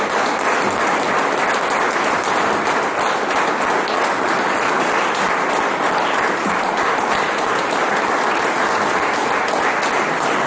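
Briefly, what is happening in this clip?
Audience applauding steadily, many hands clapping at once in a dense, even patter.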